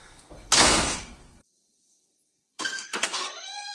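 A door banging shut about a second in, a short loud noise that dies away quickly; then the sound cuts out entirely. Near the end a drawn-out voice rises and falls.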